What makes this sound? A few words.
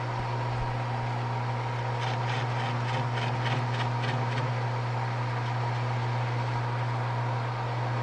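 metal lathe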